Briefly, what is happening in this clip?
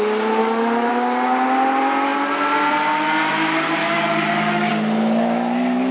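Lamborghini Diablo VT's V12 with a modified, really loud exhaust.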